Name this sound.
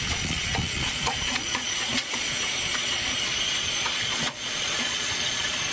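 drinking fountain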